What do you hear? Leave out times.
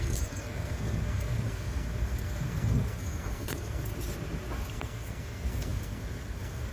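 Amtrak Northeast Regional train at speed heard from inside a passenger coach: a steady low rumble of wheels on rails.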